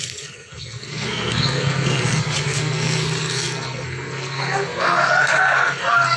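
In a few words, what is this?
rooster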